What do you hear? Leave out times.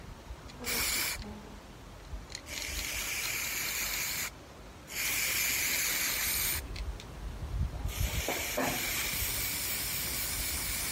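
Aerosol spray-paint can hissing as paint is sprayed in long bursts, stopping briefly several times when the nozzle is released.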